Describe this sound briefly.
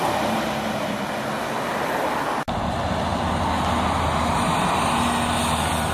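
Buses driving past one after another over road traffic, engines and tyres.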